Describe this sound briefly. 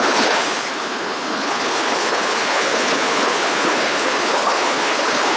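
Small ocean waves breaking and washing up a sandy beach.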